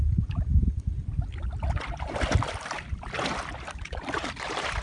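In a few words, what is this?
water splashing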